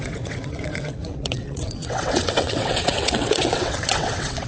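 A hooked fish splashing and thrashing at the water's surface as it is pulled in to the bank, getting busier from about two seconds in, with scattered small clicks.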